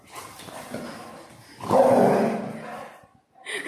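A yellow Labrador retriever gives one loud, drawn-out bark about two seconds in, with quieter sounds before it.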